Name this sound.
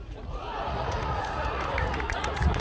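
baseball crowd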